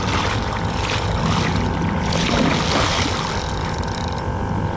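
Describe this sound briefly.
Water splashing as a hooked tarpon thrashes at the surface.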